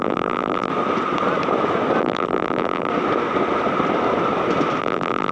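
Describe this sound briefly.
Heritage railway carriage running at speed, heard from an open window: a steady rush of wheel-on-rail noise and wind, with a faint steady high whine and a few sharp clicks.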